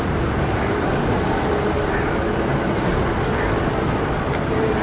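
Steady road traffic noise from passing cars on a city street.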